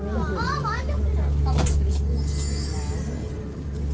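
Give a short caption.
Steady low mechanical hum of room equipment.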